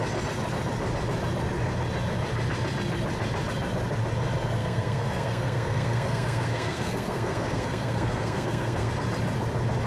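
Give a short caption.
Empty steel coal hopper cars of a freight train rolling past, with a steady rumble and the wheels clacking over the rails.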